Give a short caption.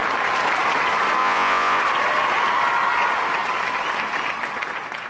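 Crowd applauding.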